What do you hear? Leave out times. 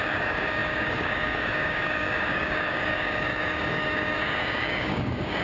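Electric motor and propeller of a Multiplex EasyStar RC glider running steadily under power, heard from a camera on the airframe with air rushing past.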